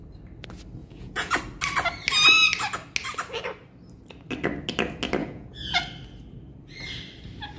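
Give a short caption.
Indian ringneck parakeets calling: sharp rising whistles and runs of short repeated whistle notes, mixed with harsh squawking chatter.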